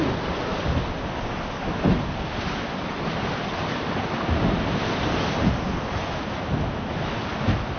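Rushing river water and wind buffeting the microphone, with a handful of brief thumps.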